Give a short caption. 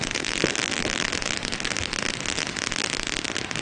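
Fireworks going off at ground level.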